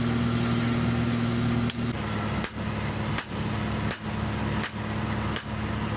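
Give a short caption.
Hand hammer forging a red-hot steel knife blade on a steel block anvil.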